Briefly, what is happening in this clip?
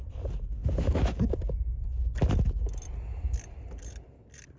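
A 3/8 ratchet on an extension and 5/8 spark plug socket loosening a spark plug from a 4-litre Jeep engine: metal scraping and knocks against the tools.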